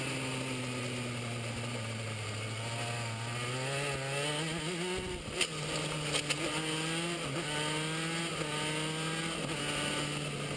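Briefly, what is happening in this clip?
Racing go-kart engine at speed on a track, its pitch climbing as it accelerates out of corners and dropping as the throttle is lifted, several times over.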